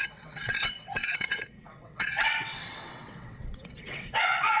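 A dog barks twice, once about two seconds in and again near the end, over spoon clinks and soup sipping in the first second and a half.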